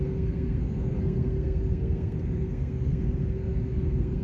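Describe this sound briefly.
Inside the cabin of an Airbus A320 taxiing: a steady low rumble of the jet engines at taxi power and the wheels rolling.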